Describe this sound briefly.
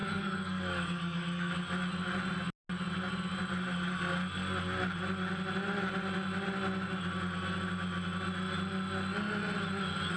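DJI Phantom quadcopter's motors and propellers buzzing steadily, heard loud and close from the GoPro mounted on the drone, the pitch wavering slightly as it flies.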